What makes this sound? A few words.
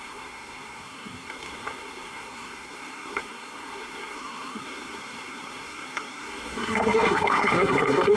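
scuba regulator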